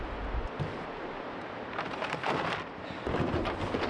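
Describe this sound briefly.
Wind rumbling on the microphone, mixed with knocks and crinkling rustles as a plastic barrel, plastic sap buckets and a plastic bag are handled.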